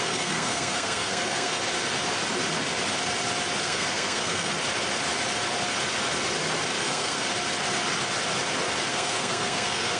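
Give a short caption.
Steady machinery noise around a robotic box-palletizing cell.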